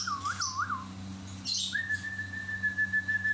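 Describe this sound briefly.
Caged lovebirds calling.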